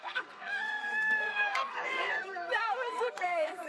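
Excited voices of a dinner crowd without words: a high call held for over a second that drops away about two seconds in, followed by a run of short rising-and-falling whoops and chatter.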